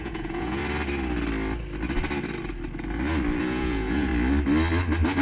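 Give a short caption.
Dirt bike engine running and revving, its pitch rising and falling over and over with the throttle.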